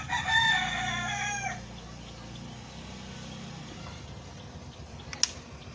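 A wall switch clicks, then a rooster crows once, a call of about a second and a half. Another switch click comes about five seconds in, over a steady low hum.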